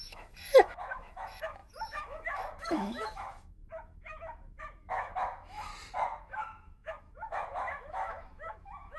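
Dogs barking and yipping in a quick string of short barks and whimpers, with one sharp, loudest yelp about half a second in.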